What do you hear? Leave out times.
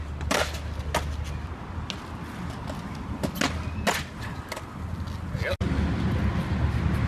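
Skateboard rolling on concrete, a low rumble of wheels, with about a dozen sharp clacks of the board striking the ground at irregular intervals.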